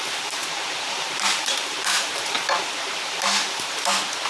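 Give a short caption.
A knife striking and chopping bamboo in runs of sharp knocks.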